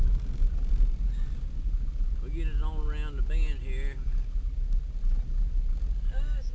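Steady low rumble of a car's engine and tyres heard from inside the cabin while driving on a snow-covered road.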